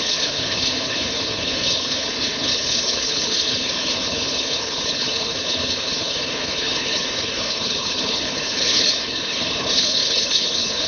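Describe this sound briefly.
Diesel-powered concrete and asphalt cutter running with a steady, dense mechanical noise.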